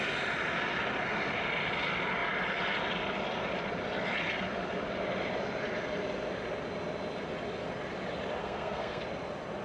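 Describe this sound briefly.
Jet engines of an Airbus A330-300 running at taxi power as the airliner rolls past: a steady jet rumble with a high whine.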